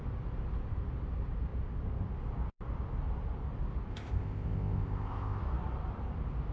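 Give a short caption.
Steady outdoor rumble of road traffic.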